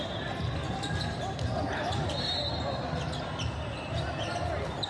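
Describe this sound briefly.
Indoor volleyball rally: sneakers squeaking on the court, the ball being struck, and players and spectators calling out, echoing in a large hall.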